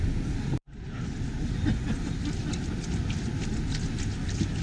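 A red plastic spatula scraping and knocking against a wok while food sizzles and is tossed, with many short clicks and crackles, over a steady low background rumble. The sound drops out for an instant about a second in.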